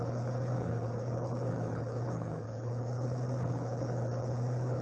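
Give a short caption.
A string trimmer (strimmer) is running at full speed, cutting grass and weeds along a lawn edge.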